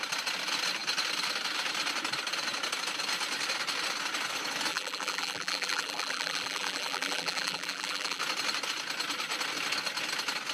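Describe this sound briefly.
Lift chain of a Great Coasters International wooden coaster (Lightning Racer) pulling a Millennium Flyer train up the lift hill.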